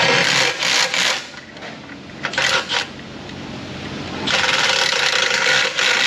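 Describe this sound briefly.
Ratchet clicking rapidly in several spells.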